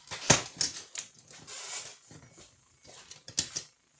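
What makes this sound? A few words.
fuser unit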